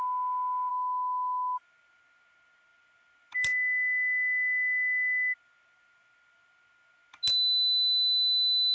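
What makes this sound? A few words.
test tone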